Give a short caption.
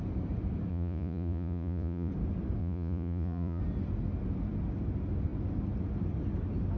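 Cabin noise of an Airbus A320 airliner landing: a steady low rumble of engines and airflow.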